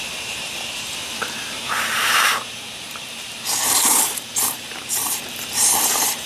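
Noodles being slurped in several loud slurps, about one and a half, three and a half and five and a half seconds in, over a faint steady hum in the room.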